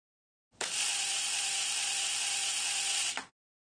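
A sharp click, then a steady, hissy mechanical whirr lasting about two and a half seconds, ending in another click.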